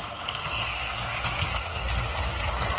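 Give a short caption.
Dapol Class 59 model diesel locomotive running along the track.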